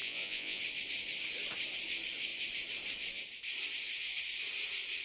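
Loud chorus of cicadas: a steady, dense, high-pitched buzzing with a fast pulse, dipping briefly about three and a half seconds in.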